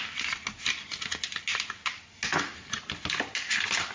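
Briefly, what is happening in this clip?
Packaged salmon fillet being cut open with a kitchen knife: the cardboard sleeve and plastic film tear and crinkle in irregular short rustles and clicks.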